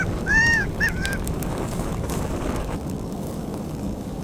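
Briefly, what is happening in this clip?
Birds calling.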